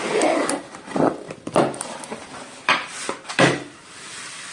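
A diamond painting canvas under its plastic cover film rustling and crinkling as it is unrolled and smoothed flat by hand, with three sharp wooden knocks as its wooden hanger rails meet the wooden surface.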